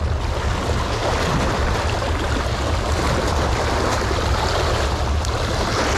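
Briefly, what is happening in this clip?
Wind buffeting the microphone over the wash of sea waves.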